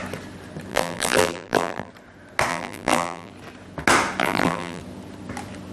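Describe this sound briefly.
Irregular sharp clicks and light knocks of plastic paint tubs being handled and set down on a table, about a dozen taps spread out with short pauses between.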